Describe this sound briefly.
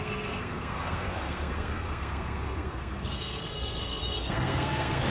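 Street background noise.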